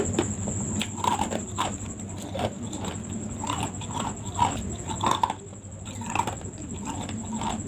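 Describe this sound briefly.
Ice cubes being crunched and chewed close to the microphone: a run of irregular crunches and cracks.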